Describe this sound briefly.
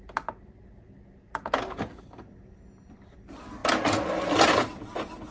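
Epson L3160 inkjet printer printing a photo.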